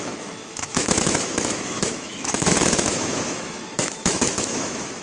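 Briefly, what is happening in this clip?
Aerial fireworks show in a dense barrage. Many sharp bangs come in quick clusters.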